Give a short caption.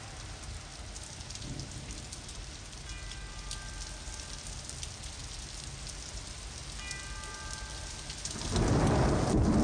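Thunderstorm.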